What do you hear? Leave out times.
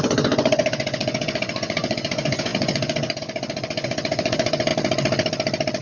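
Small boat engine on a long-tail propeller shaft running steadily, a hum with a fast, even chatter.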